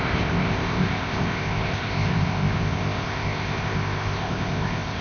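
Madrid Metro Line 12 train running between stations, heard from inside the passenger car: a steady rolling rumble with a low hum.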